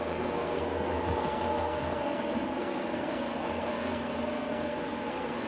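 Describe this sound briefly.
Sound-fitted model diesel locomotive playing a steady idling diesel engine sound through its small onboard speaker.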